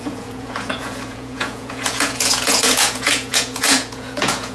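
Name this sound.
wire handling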